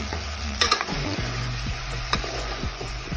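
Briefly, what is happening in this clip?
Cut drumstick (moringa) pods and tomato frying in hot oil in a metal pot, sizzling steadily as they are stirred, with scattered sharp clicks and knocks from the stirring.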